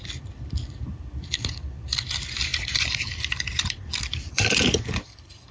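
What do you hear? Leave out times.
Hands rummaging through a cardboard shipping box of loose die-cast toy cars: intermittent rustling and scraping of cardboard.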